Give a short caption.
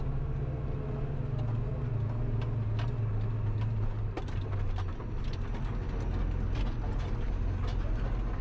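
Big farm tractor's engine running steadily, heard from inside its cab as it drives over a muddy field. It is a low drone that shifts pitch a couple of times, with scattered clicks and rattles.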